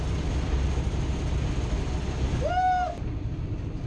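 Wind and road rumble from a vehicle travelling at about 35 mph, with a short rising whoop of a voice near three seconds in; just after it the sound drops to a quieter, duller rumble.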